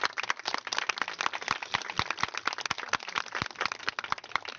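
Crowd applauding: a dense, uneven patter of hand claps.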